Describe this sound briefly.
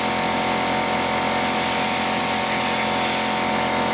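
An air compressor running steadily while compressed air hisses from a blow-gun nozzle, the high hiss coming and going. The air is being used to work rubber tubing onto a typewriter feed-roller shaft, and the compressor keeps running because it was not charged beforehand.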